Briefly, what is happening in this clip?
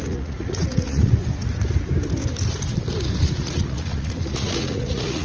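A flock of feral rock pigeons cooing, several birds overlapping in a continuous run of low coos that rise and fall.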